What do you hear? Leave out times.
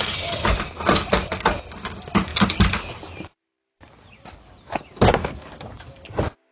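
Front door being unlocked and opened by hand: a run of clicks, rattles and knocks from the doorknob, latch and keys over a hiss of handling noise.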